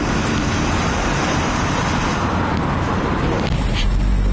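Steady road traffic noise, an even hiss and rumble with no single distinct vehicle. About three and a half seconds in, the hiss falls away and a deep low rumble takes over.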